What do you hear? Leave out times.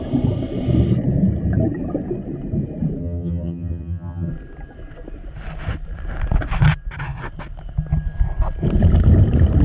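Scuba diver breathing through a regulator underwater.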